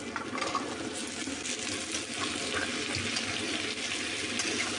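Cubed potatoes and cauliflower florets sizzling in hot oil and tomato masala in a metal kadhai, with a spatula scraping and clicking against the pan as they are stirred. The sizzle swells about a second in as the vegetables are turned through the oil.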